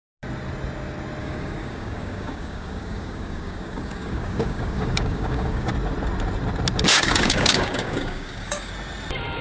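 Dashcam recording of a car on the road, with steady engine and road noise. About three-quarters of the way through comes a burst of crunching and cracking impacts, a car crash.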